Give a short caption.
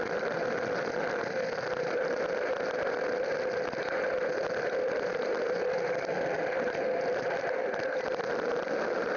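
Steady, loud drone of riding noise from a moving mountain bike, wind and tyre noise on the camera's microphone.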